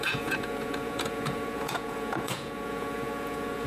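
Light metallic clicks of steel twist drill bits being handled in a drill index case as a bit is picked out of its slot: a handful of small ticks in the first two and a half seconds, the sharpest near the middle, over a faint steady hum.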